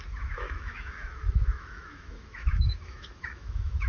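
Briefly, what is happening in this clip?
Birds calling outdoors, a string of short harsh calls.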